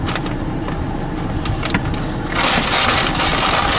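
Paper shopping bag rustling and crinkling as it is handled, starting about two and a half seconds in, over the steady low hum of a car interior. A few light clicks come before it.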